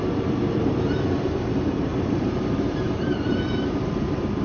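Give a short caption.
1999 Toyota Land Cruiser's 2UZ-FE V8 idling just after a cold start, with a steady whirring whine over the engine note that the owner thinks comes from a failing power steering pump.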